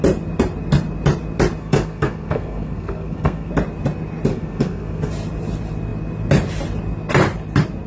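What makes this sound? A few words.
hand slapping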